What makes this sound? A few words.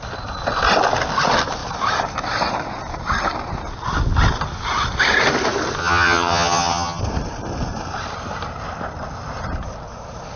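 RC truck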